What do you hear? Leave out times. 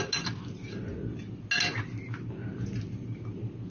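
Steel spoon stirring pieces of fish through a wet spice-and-lime-juice marinade in a glass bowl.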